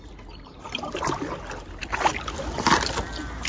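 Double-bladed paddle dipping into river water, stroke after stroke, with splashing and dripping off the blades starting about half a second in.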